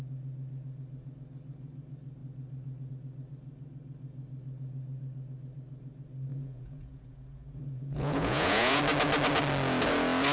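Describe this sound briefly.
Toyota Fortuner engine with headers and an open exhaust cutout, heard close at the tailpipe. It idles.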